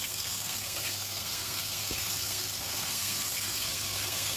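Whole yellow croaker frying in oil in a stainless steel wok: a steady sizzling hiss, with a steady low hum underneath.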